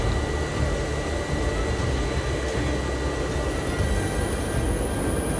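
Cessna Caravan's single turboprop engine running, heard inside the cabin: a steady heavy rumble with a thin whine, and a higher whine that comes in about three and a half seconds in.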